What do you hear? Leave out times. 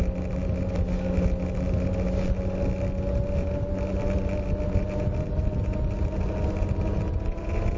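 Snowmobile engine heard from on board a moving sled, over the rumble of the machine running along the trail.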